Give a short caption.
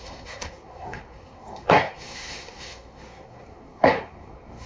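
Flowerpots knocking against a table while plants are repotted.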